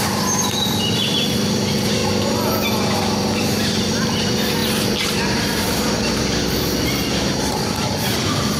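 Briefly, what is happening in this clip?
Forest ambience.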